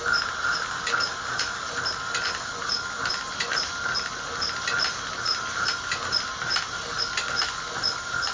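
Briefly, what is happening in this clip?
Electric drive motor of a 103 series train destination roll sign running, winding the printed destination film from roller to roller. It makes a steady whine with a regular light ticking and occasional clicks.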